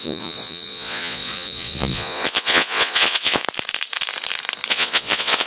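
Two large chatpat crackling firecrackers going off together, a dense, rapid stream of sharp crackling pops that starts about two and a half seconds in.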